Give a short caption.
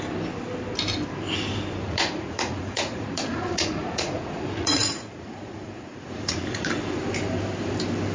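Egg tapped against the rim of a stainless-steel bowl to crack it open: a run of sharp clinks.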